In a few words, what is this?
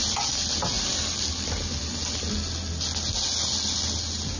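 frying pan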